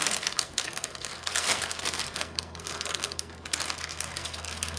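Small clear plastic bags of diamond-painting rhinestones crinkling and rustling irregularly as they are handled.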